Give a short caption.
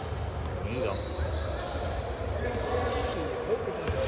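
Basketball game in a large gym: a basketball bouncing on the hardwood court, with short high sneaker squeaks and players' and spectators' voices.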